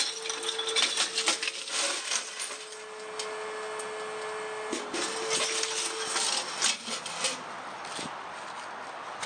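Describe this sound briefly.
Lockwood Mammoth recycling compactor crushing glass bottles: a steady motor hum with cracking and clinking of breaking glass.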